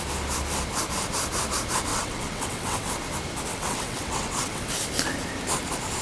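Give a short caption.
Graphite pencil scratching faintly on sketchbook paper in many quick, short strokes, shading a drawing.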